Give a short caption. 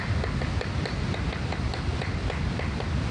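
Knife being batoned through a piece of firewood.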